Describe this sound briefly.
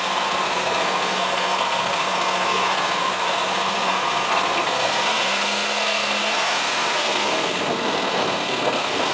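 A 1980 Ford Fiesta Supersport's engine idling steadily, heard close to the camera.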